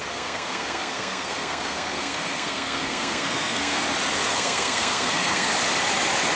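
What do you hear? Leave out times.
Wooden cargo boat's engine running hard against a strong current, mixed with the rush of water pouring through a sluice gate.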